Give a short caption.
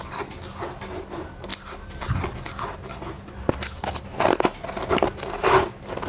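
Close-miked biting and chewing of soft, powdery shaved foam ice blocks.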